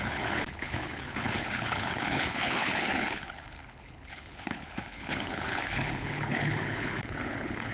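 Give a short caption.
Inline skate wheels rolling over concrete paving stones: a continuous rattling rumble with rapid clicks as the wheels cross the joints between the stones.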